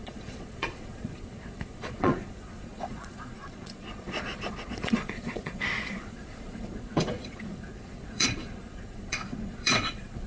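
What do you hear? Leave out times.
Several sharp clacks of hard objects knocking together, spaced irregularly.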